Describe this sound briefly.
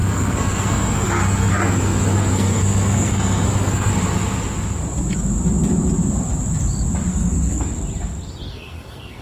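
Outdoor yard sounds.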